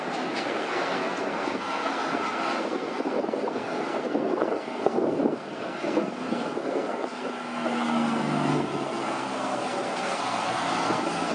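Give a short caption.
A heavy truck's diesel engine runs with road and tyre noise.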